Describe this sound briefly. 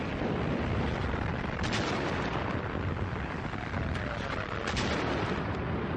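Artillery fire and explosions over a continuous heavy rumble.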